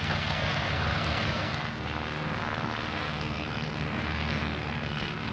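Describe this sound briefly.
Propeller airliner's engines running at high power for takeoff.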